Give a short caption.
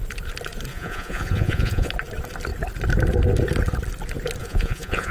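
Muffled underwater water noise while snorkeling.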